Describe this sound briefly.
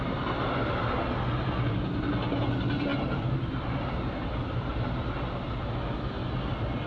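Freight train passing close by at a level crossing, its car-transporter and goods wagons running steadily over the rails.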